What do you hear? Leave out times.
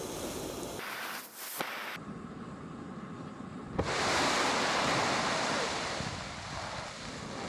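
Roaring rush of a fireball as a water-filled balloon drops into smoking-hot vegetable oil: the water flashes to steam and throws the burning oil into the air.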